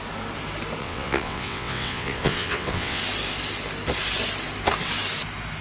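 Paper notebook pages being handled: a few soft taps and clicks as fingers press the pages flat, and paper swishing and rustling as a hand sweeps across the sheets, over a steady low hum.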